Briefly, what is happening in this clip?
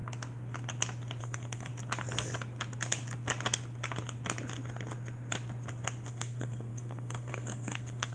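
A sheet of paper being folded and creased by hand.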